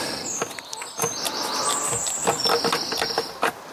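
A few light clicks and knocks as the plastic fuel cap is twisted on and tightened on a two-stroke strimmer's tank, loudest a couple of seconds in. Birds chirp in the background throughout.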